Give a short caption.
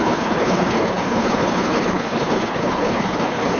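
Loud, continuous din of heavy factory machinery.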